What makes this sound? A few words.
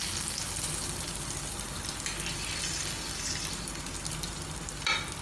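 frying pan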